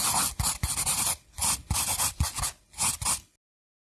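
Writing on paper: a series of quick scratching strokes with soft taps where the tip touches down, stopping about three and a half seconds in.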